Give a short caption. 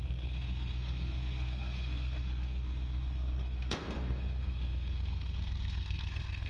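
The 1970 Chevrolet C10's 350 cubic-inch crate V8 idling steadily, its sound mostly low and deep.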